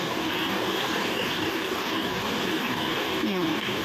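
Stream water running steadily over rock in a small waterfall, a continuous rushing splash.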